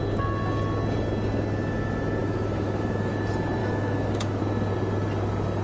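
Helicopter turbine and rotor running steadily while the aircraft sits on the helipad, heard from inside the cabin: a constant low drone with thin steady high whines over it. A single sharp click comes about four seconds in.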